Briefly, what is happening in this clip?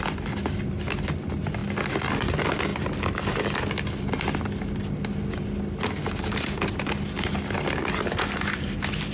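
Large sheet of origami paper crinkling and rustling as hands fold it and press creases flat on a wooden tabletop: faint, irregular crackles and swishes.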